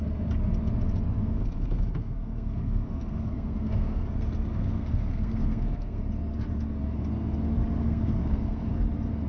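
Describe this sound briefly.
Bobcat compact excavator's diesel engine running steadily under working load, heard from inside the cab, with a whine that dips and rises in pitch as the boom and bucket work.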